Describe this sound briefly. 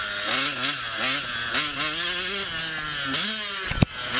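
Motocross bikes revving up and down around a track, several engine notes overlapping and rising and falling as they accelerate and shift.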